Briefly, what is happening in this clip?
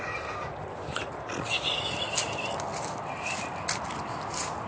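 Footsteps crunching and snapping through dry brush and leaf litter, with scattered handling clicks over a steady outdoor background.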